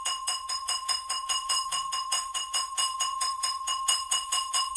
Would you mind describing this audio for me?
Sound effects > Other
Glass applause 16
A series of me recording multiple takes in a medium sized bedroom to fake a crowd. Clapping/talking and more original applause types, at different positions in the room. This glass applause series was done with different glasses and coffee spoons. With hindsight, I should have done some with water in them... Recorded with a Rode NT5 XY pair (next to the wall) and a Tascam FR-AV2. Kind of cringe by itself and unprocessed. But with multiple takes mixed it can fake a crowd. You will find most of the takes in the pack.
indoor, wine-glass, cling, NT5, stemware, single, Rode, FR-AV2, glass, person, individual, applause, clinging, solo-crowd, XY, Tascam